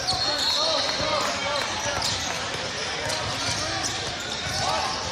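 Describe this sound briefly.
Live indoor basketball game in a large, echoing hall: a basketball bouncing on the court, short high shoe squeaks, and voices of players and spectators calling out.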